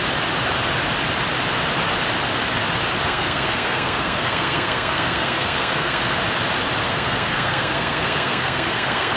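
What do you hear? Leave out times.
Small waterfall with two streams of water pouring over rocks, a steady even rushing of falling water.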